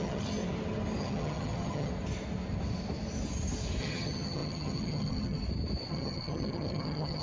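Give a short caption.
Eurostar Class 373 high-speed train running slowly past.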